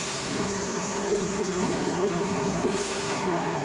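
Fire extinguisher discharging through its horn nozzle onto a small fire: a loud, steady hiss.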